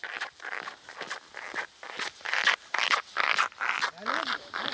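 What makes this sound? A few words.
footsteps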